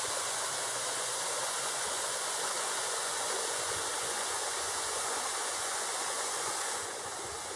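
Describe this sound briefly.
A thin waterfall at low flow, its water trickling and splashing down stepped rock ledges in a steady rush. The level dips briefly a few times.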